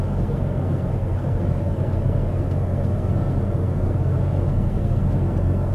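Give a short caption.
Steady low road and wind rumble of a BMW X5 M SUV towing a travel trailer at highway speed.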